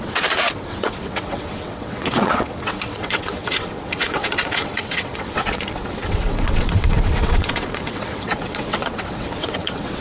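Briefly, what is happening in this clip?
Band saw running.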